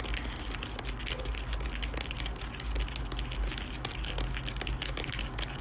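Light, irregular clicking and crinkling of a Popin' Cookin' candy kit being handled: the small plastic tray, spoon and powder packets knocking and rustling, over a steady low hum.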